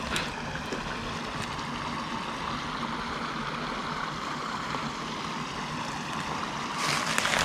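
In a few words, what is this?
waterfall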